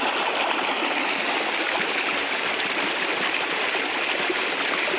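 Steady rush of flowing stream water, even in level throughout.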